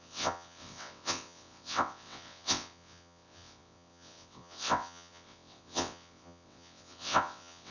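Tarot cards being dealt and laid down on a wooden tabletop from a handheld deck: about seven sharp taps and clicks, irregularly spaced, with a pause of about two seconds midway.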